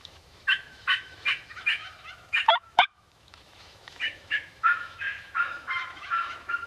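Turkey calling: a run of sharp, evenly spaced yelping notes starting about half a second in, ending in two loud falling notes. The sound cuts out briefly, then a faster, longer run of calls follows from about three and a half seconds in.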